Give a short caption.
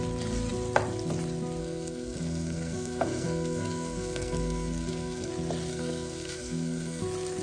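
Sliced sausage, tomato and egg sizzling in hot olive oil in a frying pan as they are stirred, with a couple of sharp taps of the utensil against the pan.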